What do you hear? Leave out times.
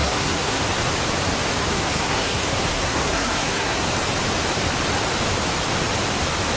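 Steady, even pink-type noise, an unbroken hiss across the whole range with no change in level or texture.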